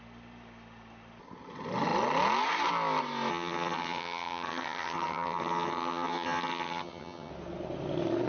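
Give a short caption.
Sports car engine revved hard in three bursts, its pitch sweeping up and falling back each time.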